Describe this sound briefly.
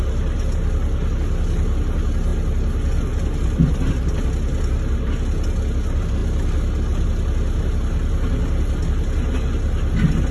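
Steady low rumble of an idling diesel engine, heard from inside a log truck's cab.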